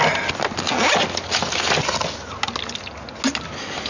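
Backpack dropped onto a truck bed's plastic liner, then its zipper pulled open in quick rasping strokes with rustling of the bag. A single sharp click about three and a half seconds in.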